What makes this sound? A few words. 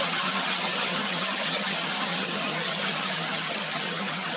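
background noise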